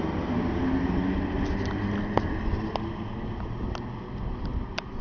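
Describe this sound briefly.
PKP EP07 electric locomotive moving off past the platform: a steady rumble with a hum from its motors that rises in pitch as it gathers speed, and irregular sharp clicks from the wheels and track.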